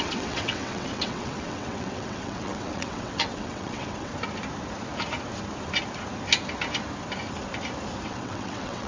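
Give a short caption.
Lug nuts and a wheel nut wrench clinking and rattling as the nuts are tightened on a spare wheel, in irregular clusters of sharp metal clicks over a steady background hum.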